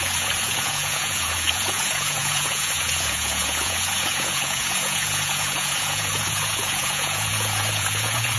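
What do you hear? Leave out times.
Small creek running steadily over rocks, a continuous rushing and trickling of water.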